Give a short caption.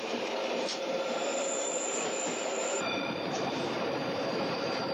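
Stanga-Tibb ALe 09 electric railcar running on the line, heard on board: a continuous noise of the running gear with rail clicks and steady whining tones.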